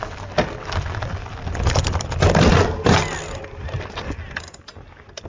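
E-bike ride on a gravel and dirt forest trail: wind on the microphone with the rattle and knocks of the bike over bumps, a cluster of heavy knocks about two and a half seconds in, then dying down to faint ticks as the bike slows to a stop.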